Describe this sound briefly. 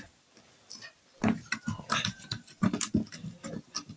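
Slime with small colourful beads mixed in being pressed and squished by hand, giving irregular small clicks and pops.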